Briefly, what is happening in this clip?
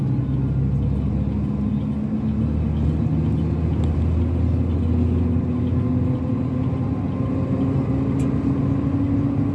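Coach engine and road noise heard from inside the passenger cabin while driving at speed. The engine note climbs slowly and steadily throughout.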